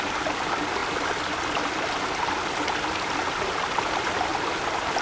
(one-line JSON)
{"title": "C. Segunda, Real Sitio de San Ildefonso, Segovia, España - Cascada del Arroyo de la Chorranca", "date": "2021-08-18 19:38:00", "description": "Sonidos del Arroyo de la Chorranca en Valsaín. El arroyo pasa por una zona rocosa en donde con el paso del tiempo, el agua ha ido esculpiendo las rocas formando unas pequeñas pocitas y cascadas a su bajada, se llega adentrándose un poco fuera de la senda entre los pinares de Valsaín. Se sitúa muy cerca de una ruta llamada Sendero de los Reales Sitios creada en el siglo XVIII por el rey Carlos III. Esta ruta llega hasta el Palacio de la Granja de San Idelfonso. Toda la zona es muy natural y preciosa. Al caer el sol... grababa lo que escuchaban mis oídos...", "latitude": "40.89", "longitude": "-4.01", "altitude": "1193", "timezone": "Europe/Madrid"}